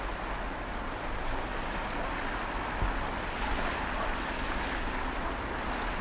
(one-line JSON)
{"title": "Rue Saint-Julien, Plouhinec, France - Summer night in Brittany", "date": "2018-07-29 22:00:00", "description": "Recorded during a warm summer night in Audierne. You can hear crickets and the waves as the sun has completely settled down.", "latitude": "48.01", "longitude": "-4.54", "altitude": "7", "timezone": "Europe/Paris"}